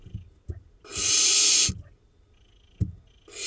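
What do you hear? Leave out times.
Barn owl nestlings giving their long hissing 'snoring' calls, the food-begging call of barn owl chicks.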